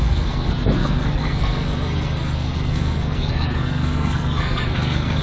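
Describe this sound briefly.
A small engine running steadily at a constant pitch.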